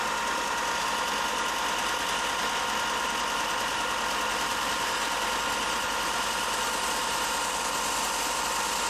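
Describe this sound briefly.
Bench belt sander with a coarse 60-grit belt running at speed: a steady motor whine over a loud hiss.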